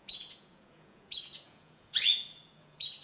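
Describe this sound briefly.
Long-tailed shrike (cendet) calling.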